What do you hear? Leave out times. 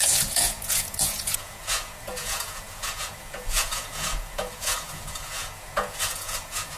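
A metal fork mixing minced meat with grated cheese in an enamel bowl, its tines clicking and scraping against the bowl's sides. The strokes come in bursts.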